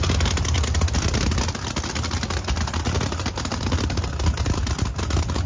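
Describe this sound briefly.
Supercharged drag-radial race car engines running loud and hard, a dense rumble with a rapid crackle.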